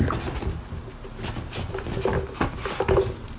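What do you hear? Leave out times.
Dachshund chewing and pushing a hard plastic toy about on a leather sofa: irregular clicks and knocks of plastic.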